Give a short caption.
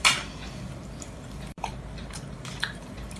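Eating sounds: a metal spoon scooping rice in a plastic takeaway tray.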